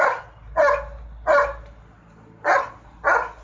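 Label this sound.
dog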